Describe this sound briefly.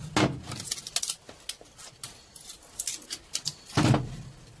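Metal clinks and knocks from scrap being handled on a workbench.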